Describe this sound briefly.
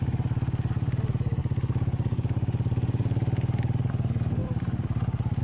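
Motorcycle engine running steadily under way, with a fast, even firing pulse.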